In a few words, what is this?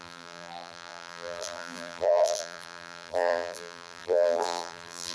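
dog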